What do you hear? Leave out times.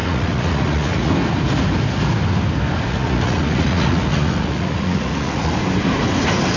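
Long container freight train rolling past, its wagons' wheels giving a steady rumble and clatter on the rails.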